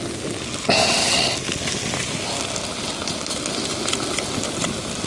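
Sizzling and small crackles from a Dutch oven cooking on a wood-burning stove, with a sharp knock about a second in followed by a brief louder burst of sizzle.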